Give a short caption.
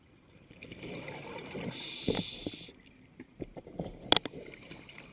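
A scuba diver breathing underwater.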